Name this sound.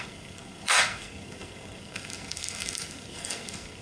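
bubble wrap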